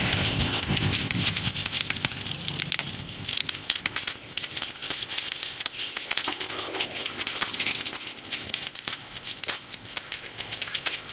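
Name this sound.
hose spray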